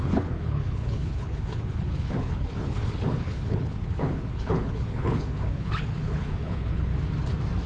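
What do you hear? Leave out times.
Market stall ambience: a steady low rumble with scattered knocks and clatter, and faint background voices.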